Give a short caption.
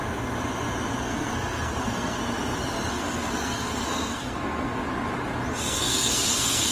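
N700-series Shinkansen trains on the platform tracks: a steady rumble of rolling stock.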